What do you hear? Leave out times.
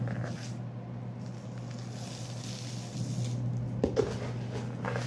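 Dry beans and rice poured back and forth between two plastic cups: the grains make a hiss that swells and fades in pours, with a few sharp clicks of hard grains or cups.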